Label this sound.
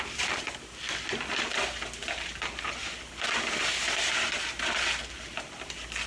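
food bag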